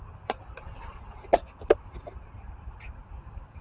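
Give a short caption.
Scattered sharp knocks over a steady low rumble.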